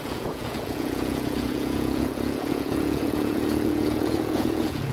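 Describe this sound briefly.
Motorcycle engine of a sidecar tricycle running under way, heard from the sidecar with road and wind noise.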